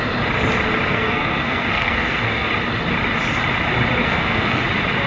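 Steady outdoor ambient noise, a low rumble under an even hiss, with a few faint hissy swells and no distinct events.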